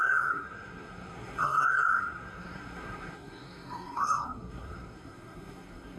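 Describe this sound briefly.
Peacock calling.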